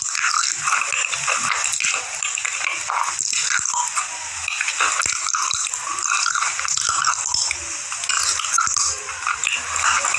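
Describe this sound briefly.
Close-up chewing and crunching of a thick, dry slate pencil: a continuous gritty crackle of small crunches as the chalky stick is ground between the teeth.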